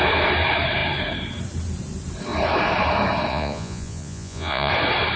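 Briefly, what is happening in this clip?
A woman breathing slowly and audibly while holding a yoga pose.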